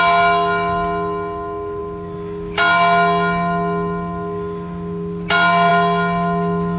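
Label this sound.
church bell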